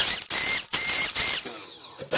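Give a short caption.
Handheld stick blender grinding chopped chilies, shallots and garlic with a little oil into a spice paste in a plastic beaker.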